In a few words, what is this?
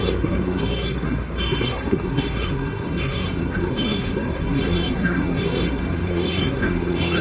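reversing alarm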